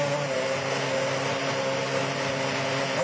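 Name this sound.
race car engine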